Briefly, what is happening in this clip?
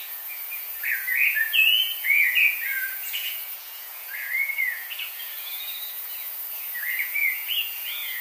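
Birds chirping busily, many short calls overlapping in clusters, over a faint steady high hiss.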